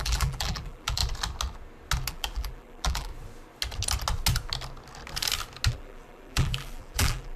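Typing on a computer keyboard: an irregular run of key clicks as a command is typed, with two louder keystrokes near the end.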